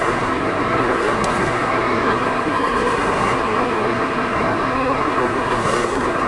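Steady jet engine noise on an airport tarmac: an even roar with a constant high whine.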